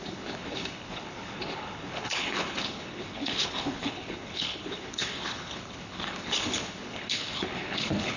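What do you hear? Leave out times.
Close-up chewing and lip-smacking as a man eats roast pork and rice by hand, with many short wet mouth clicks scattered throughout.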